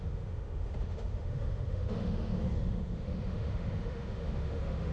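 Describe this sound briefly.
BMW F800GS motorcycle's parallel-twin engine running while riding through city streets, with a steady hum and heavy low rumble of wind and road noise on the bike-mounted microphone.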